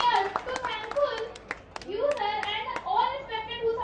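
A girl speaking steadily into a microphone, with scattered sharp hand claps from the audience cutting in throughout.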